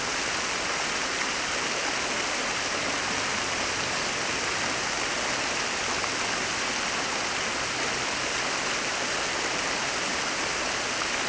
Fontaine place de la Rotonde de la Villette - Paris, 10eme (Jaurès)
Paris, France, 21 May, 16:10